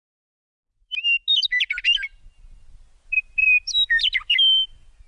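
A bird chirping in two short phrases. Each opens with a held whistled note, then breaks into quick up-and-down chirps. It starts out of silence about a second in.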